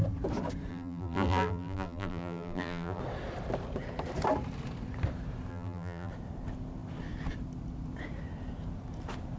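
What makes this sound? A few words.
handling noise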